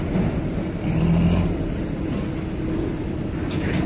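Diesel tractor engines running as a tractor pulls a trailer loaded with sugarcane past. The engine noise swells louder briefly about a second in.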